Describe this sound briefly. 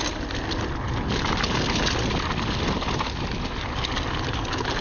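Mountain bike riding fast downhill on loose, dry dirt: steady wind rush and buffeting on the handlebar-mounted camera's microphone over the rumble and crunch of the tyres on the gravel trail.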